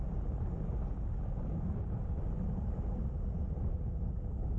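Heavy wind buffeting on the microphone: a steady, loud rush with most of its weight low down.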